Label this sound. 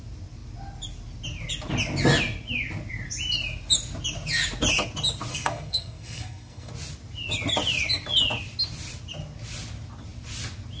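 green-winged saltator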